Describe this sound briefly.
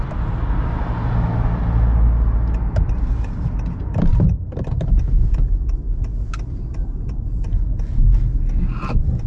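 Honda Accord cabin road noise while driving: a steady low rumble of tyres and road, with a few sharp knocks and clicks from bumps along the way.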